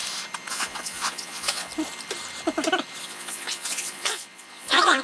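Table-side clatter: sharp clicks of a spoon and chopsticks against the stew pot and dishes. Near the end, soju glugs out of a glass bottle into a shot glass in a short run of gurgles.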